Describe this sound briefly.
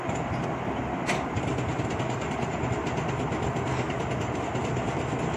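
Steady low rumble of idling engines.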